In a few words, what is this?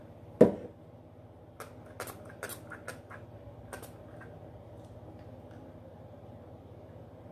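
spray bottle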